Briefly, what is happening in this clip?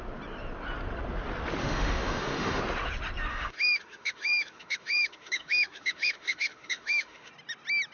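Bird calls from several different birds, cut one after another.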